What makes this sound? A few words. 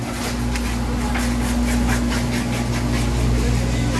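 machine hum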